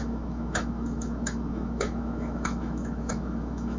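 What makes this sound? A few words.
metal pick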